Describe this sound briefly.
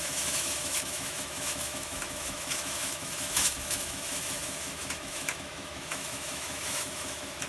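Clear plastic wrapping crinkling and rustling as it is pulled off a motorcycle engine.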